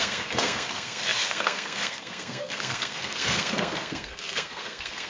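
Wrapping paper rustling as it is pulled off a boxed toy.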